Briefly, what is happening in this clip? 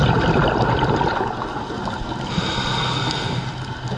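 Underwater recording of scuba breathing through a regulator.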